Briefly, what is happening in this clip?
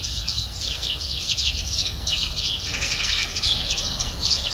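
Many small birds chirping continuously in a dense, rapid twitter, over a low steady hum.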